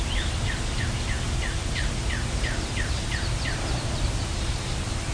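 A songbird sings a fast run of short falling whistles, about four a second, which stops about three and a half seconds in. A steady low background rumble runs under it.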